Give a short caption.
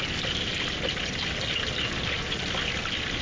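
Oyster fritters deep-frying in a wok of hot oil: a steady sizzle and crackle of bubbling oil, over a low rumble.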